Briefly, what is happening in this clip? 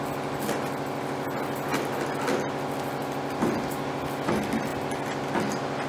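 A small metal chain and metal clips clink and rattle in the hands a handful of times, irregularly, over a steady low hum.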